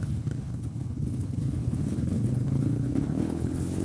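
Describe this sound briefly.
Dirt bike engines running and revving.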